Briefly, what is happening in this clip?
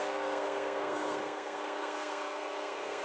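The Rite 750 Earthquake tractor's Detroit Diesel 12V92 two-stroke V12 diesel running under load as it pulls a 20-bottom moldboard plow through the soil. It makes a loud, steady engine note with a strong pitch.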